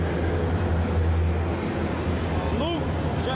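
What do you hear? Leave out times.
Street traffic at an intersection: a steady low engine rumble from vehicles, with broad road noise.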